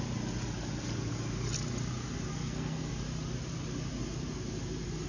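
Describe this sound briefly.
A steady low engine hum.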